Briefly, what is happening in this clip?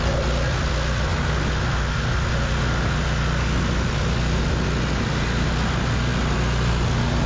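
Gas pressure washer's engine running steadily under load, with the hiss of its high-pressure water spray.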